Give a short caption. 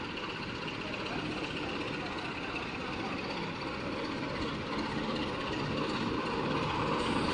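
A Romanian 060-DA diesel-electric locomotive hauls a passenger train past.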